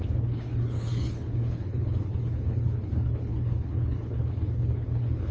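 Steady low room hum, with a short rustle of paper pages about a second in and a fainter one near the end.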